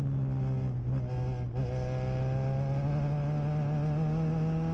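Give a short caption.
Open-wheel formula race car engine heard on board at full load. The revs sag briefly.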